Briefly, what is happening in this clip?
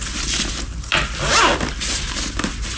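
Zipper being drawn closed on a soft fabric pet carrier bag in a series of short, scratchy pulls, with the fabric rustling as the panel is folded in.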